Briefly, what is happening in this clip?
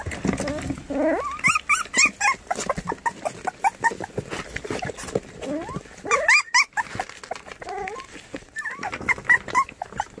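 A litter of white Korean baekgu puppies making short, high-pitched whines and squeals, with scuffling and small knocks as they tumble about.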